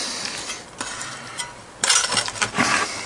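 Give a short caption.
Knife cutting through the skin of a roast pork knuckle, with irregular short scrapes and clicks of the blade.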